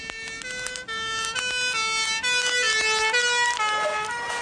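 Fire engine's two-tone siren, switching rapidly between a higher and a lower note about three times a second, growing louder after about a second.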